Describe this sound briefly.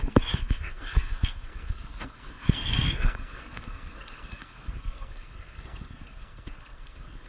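Pool water splashing and slapping against the gutter right at the microphone as swimmers reach the wall and push off.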